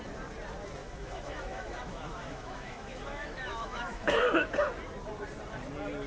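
Chatter of passers-by in a busy street crowd. About four seconds in, someone close by makes a brief, loud throat sound in two quick parts, a throat-clearing cough.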